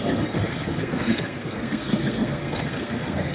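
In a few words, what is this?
mini bike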